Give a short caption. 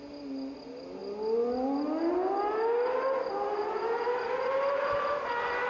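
Modified Honda CBX1000 inline-six with an aftermarket exhaust, approaching at speed and accelerating hard through the gears. Its note rises in a wail, dips at each upshift and climbs again, and grows steadily louder as the bike nears.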